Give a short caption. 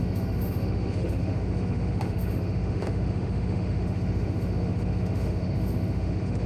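Heavy tow truck's engine idling steadily.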